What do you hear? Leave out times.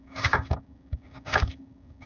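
Chef's knife cutting through raw daikon radish and knocking on a wooden cutting board as the radish is diced into cubes. First come long slicing cuts.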